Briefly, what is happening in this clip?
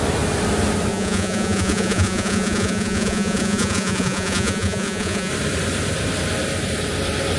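Claas Lexion 8900 combine harvester running steadily while harvesting: a constant low engine hum under a broad rushing machine noise.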